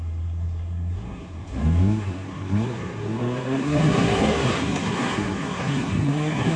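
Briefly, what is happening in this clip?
Rock-crawler buggy's engine idling.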